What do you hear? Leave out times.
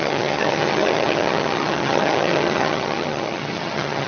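Heavy rain falling steadily on a window.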